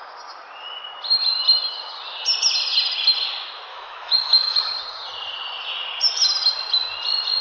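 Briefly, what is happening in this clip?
Birds chirping and trilling in repeated phrases over a steady background hiss.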